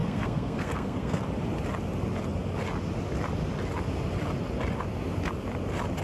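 Walking footsteps, about two steps a second, over a steady low rumble of wind buffeting the microphone.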